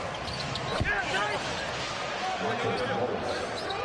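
Basketball game sound from an arena floor: sneakers squeaking on the hardwood court and a single ball thud about a second in, over steady crowd noise.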